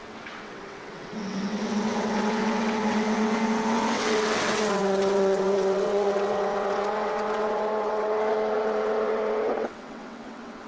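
A rally car approaching at high revs on a gravel road. It passes close by about four and a half seconds in with a rush of tyre and gravel noise and a sudden drop in engine pitch, then pulls away still at high revs until the sound cuts off near the end. A steady tape hiss lies underneath.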